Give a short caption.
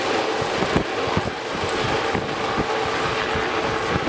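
AgustaWestland AW139 coastguard search-and-rescue helicopter hovering low over the sea, its rotor and turbine engines running steadily, with a thin high whine above the rotor noise.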